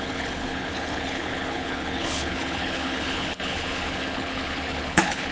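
Egg-and-noodle omelette cooking in a frying pan: a steady sizzle and hum, with two light knocks near the end.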